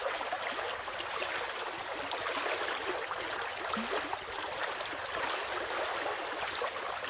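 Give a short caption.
River water sloshing, trickling and splashing around a person wading chest-deep and groping along the riverbed, with many small splashes.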